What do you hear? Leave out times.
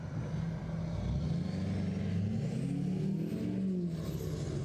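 Diesel pickup truck pulling away and accelerating.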